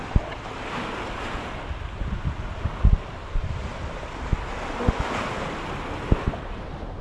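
Small waves washing onto a sandy beach, swelling twice, with wind on the microphone and a few low thumps, the strongest about halfway through.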